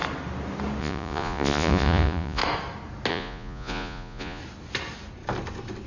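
A heavy wooden front door swinging shut with a loud thud about one and a half seconds in. Lighter sharp knocks follow at about half-second intervals.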